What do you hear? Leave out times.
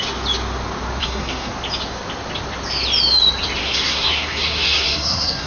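Many birds chirping together: a dense, continuous chorus of short, high, downward-sliding chirps that overlap one another.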